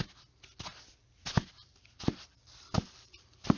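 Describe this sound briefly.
Footsteps walking at a steady pace, about a dozen crisp crunching steps that grow louder as they approach.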